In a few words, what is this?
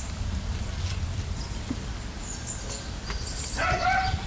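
chicken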